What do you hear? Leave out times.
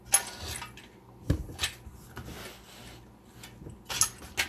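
Short metallic scrapes and clicks from the key and plug of a Mul-T-Lock MT5+ cylinder being worked by hand as its pins are dropped out.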